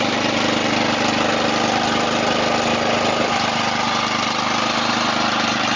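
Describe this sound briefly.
Honda GCV160 single-cylinder four-stroke engine on a VARI garden tractor running steadily. Its note shifts.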